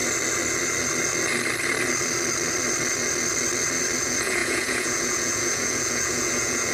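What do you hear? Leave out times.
Homemade analogue noise generator (four oscillators, four clocks, four filters) sounding through its speaker.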